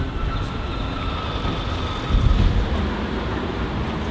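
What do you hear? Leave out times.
Street traffic: vehicle engines running and tyres passing.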